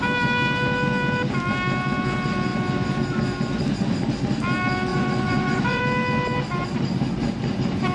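Traditional guard band playing a flag salute: wind instruments sounding long held notes in two short phrases, with a brief break near the middle, over continuous drumming.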